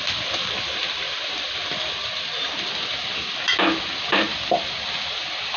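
Onion and spice masala sizzling in a metal wok. A few sharp metal knocks of the spatula against the pan come close together about four seconds in.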